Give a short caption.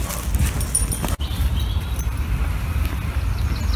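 Woodland birds singing and calling.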